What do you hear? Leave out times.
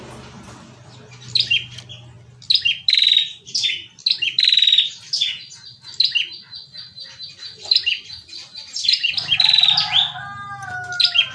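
Female prenjak calling: short, sharp, high chirps in quick runs of two to four, with pauses between runs.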